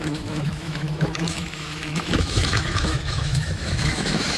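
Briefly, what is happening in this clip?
Wild honeybees buzzing in a steady hum close around, with scattered clicks and rustles from the nest being handled.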